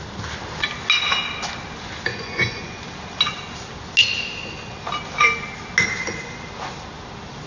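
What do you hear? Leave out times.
Hand-forged steel tools set down one at a time on an anvil, each landing with a sharp metallic clink and a short ring; about a dozen clinks at irregular intervals.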